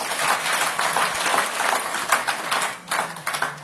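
Audience applauding, a dense patter of hand claps that dies away after about three seconds.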